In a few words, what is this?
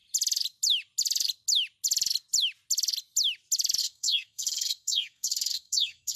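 hill prinia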